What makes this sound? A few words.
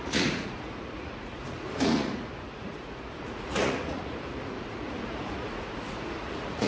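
kick paddle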